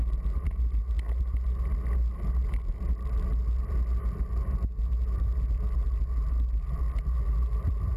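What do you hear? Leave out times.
Wind buffeting the microphone of a bicycle-mounted GoPro at riding speed: a loud, steady low rumble, with a faint steady hum above it.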